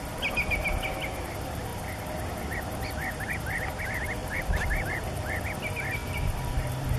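High-pitched animal calls: a quick run of short notes, then a rapid series of brief rising squeaks or chirps, about three to four a second.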